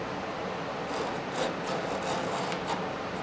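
Small hand tool scraping and paring along the edge of a curly maple board, a run of short rasping strokes from about half a second in.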